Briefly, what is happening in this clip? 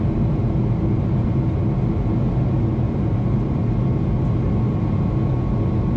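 Cabin noise of a Boeing 777-300ER in flight, heard from a window seat beside its GE90 turbofan engine: a steady roar of engine and rushing air with a few steady hums in it.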